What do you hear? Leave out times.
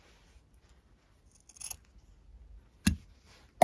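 Scissors snipping through 4 mm nylon paracord to trim a cord end.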